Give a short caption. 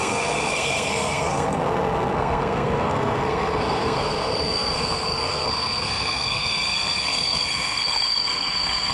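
Electric-hauled passenger train passing close by, the coaches rolling over the rails in a steady rush of wheel noise.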